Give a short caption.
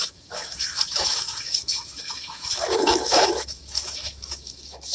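Garden hose spray nozzle blasting water onto a plastic patio chair, a hissing spatter that swells and shifts as the jet moves over the seat and legs.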